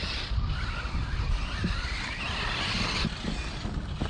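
1/10-scale radio-controlled short course trucks running on a dirt track: a steady rushing noise with a few light knocks, falling off about three seconds in.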